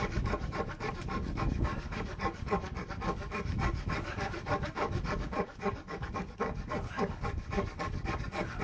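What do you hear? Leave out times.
Small handsaw cutting across a softwood board by hand, rasping steadily stroke after stroke.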